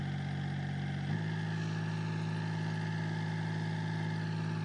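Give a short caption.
Powertrac Euro 439 tractor's diesel engine running steadily while it drives the hydraulic tipper.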